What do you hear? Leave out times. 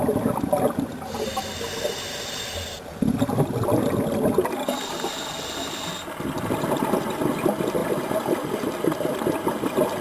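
Scuba diver breathing through a regulator: a short hiss on each inhale.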